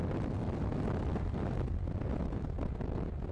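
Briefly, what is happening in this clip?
Wind buffeting the microphone of a motorcycle-mounted camera at road speed, over a 1989 Kawasaki Ninja GPX750R's inline-four engine running under load.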